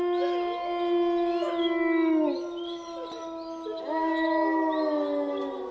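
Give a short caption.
Several long canine howls overlapping at different pitches, each held steady and sagging in pitch as it dies away, in two waves.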